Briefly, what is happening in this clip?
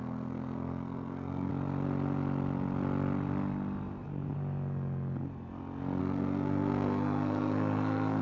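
2018 KTM 790 Duke's parallel-twin engine on its stock exhaust, heard while riding.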